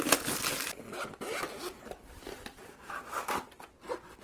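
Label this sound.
zipper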